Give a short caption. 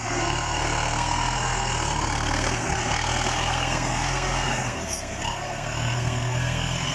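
Farm tractor engine running steadily under load as it pulls a disc plough through wet soil, its pitch shifting a little.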